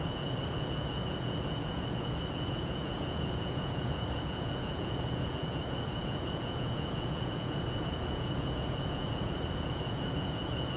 Wingham, ON, Canada - Air Vents and Electrics at Westcast Steel Plant
Humming vents captured outside on a cool, grey winter day. Some wind but not much in this nook. Recorded using Tascam DR-08 recorder.